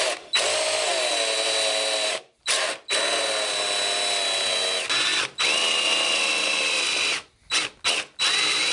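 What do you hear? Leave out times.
Cordless drill boring into an end-grain cherry cutting board with a Forstner bit. It starts with a few quiet knocks.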